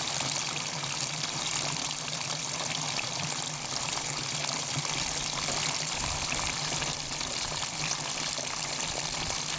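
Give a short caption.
Water gushing steadily in two streams from a leak in a hooped wooden barrel and splashing onto the grass and weeds below.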